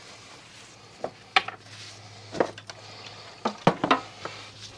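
Hand-handling noises on a wooden workbench: a paper towel rustled and a metal acetone can taken up and opened, giving a handful of light knocks and clicks, the loudest cluster about three and a half seconds in. A steady low hum runs underneath.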